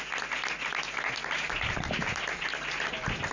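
Room of people applauding, many hands clapping steadily, with a few low thumps from about halfway through.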